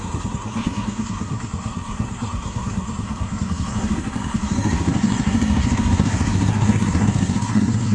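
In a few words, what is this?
motorcycle engine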